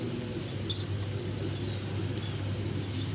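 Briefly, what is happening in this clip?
An insect, cricket-like, trilling high and fast-pulsing.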